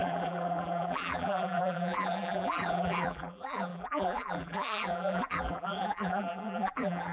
Sound effects > Animals
rabies dog
angry, rabies, dog, animal